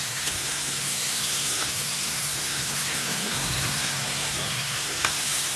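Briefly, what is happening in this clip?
Squash cubes, onion and dried fish sizzling in oil in a wok, a steady hiss, with a few sharp clicks of a metal spatula against the pan.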